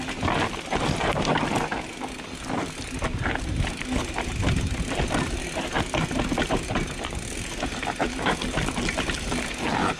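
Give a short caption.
Mountain bike running down a rough downhill trail: tyres crunching over dirt and rocks, with dense rattling and knocking from the bike. A short buzzing tone comes and goes throughout.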